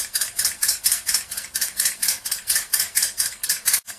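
Two-cylinder four-stroke hot bulb model engine running on turpentine, with a rapid, even ticking beat of about five a second. It is running on its own heat, the blow lamps shut off. The sound drops out for an instant about three and a half seconds in.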